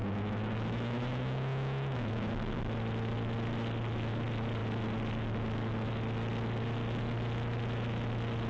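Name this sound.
motorcycle engine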